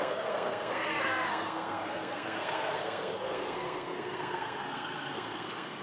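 A baby macaque calling: a short run of rising-and-falling cries about half a second in, over a steady background hiss.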